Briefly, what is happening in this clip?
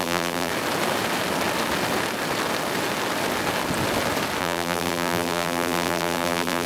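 Floodwater rushing and churning in a swollen river, mixed with falling rain: a steady, even noise throughout.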